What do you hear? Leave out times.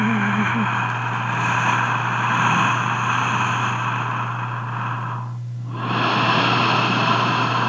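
Long, breathy sustained sounds over a steady low hum.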